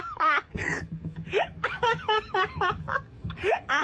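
A person laughing hard: runs of high-pitched "ha-ha" bursts broken by gasping in-breaths, twice.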